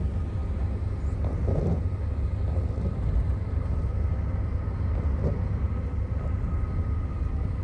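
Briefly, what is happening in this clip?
Steady low rumble of road and engine noise inside the cabin of a Daihatsu Terios automatic cruising on a highway.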